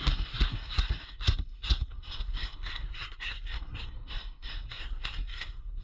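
Footsteps moving briskly through forest undergrowth, about three a second, each a low thud with a rustle of leaves and brush.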